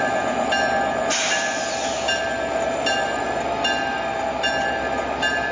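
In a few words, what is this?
locomotive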